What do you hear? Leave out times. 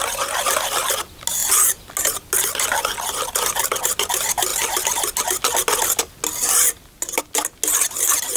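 Wire whisk beating a thin batter in an enamel bowl: quick, continuous clinking and scraping of metal against the bowl with a few short pauses.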